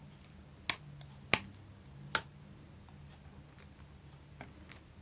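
Three sharp clicks in the first half, then two fainter ticks near the end, from small parts being handled and set down on a hard tabletop, over a faint steady low hum.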